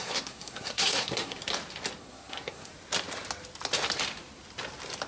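Footsteps crunching on loose stone track ballast, an uneven step about once a second.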